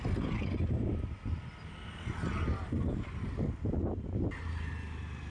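Wind buffeting a moving phone's microphone in irregular low rumbles, with a steady low vehicle hum from about four seconds in.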